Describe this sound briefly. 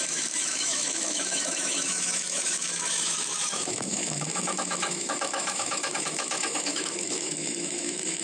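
Stick (arc) welding: the electrode arc crackling and sizzling steadily as a bead is laid along the bucket's steel seam.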